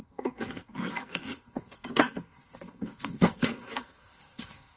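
Wooden hive frames being pried loose with a metal hive tool and lifted out of a wooden honey super: irregular knocks and scrapes of wood on wood. The loudest knock comes about three and a half seconds in.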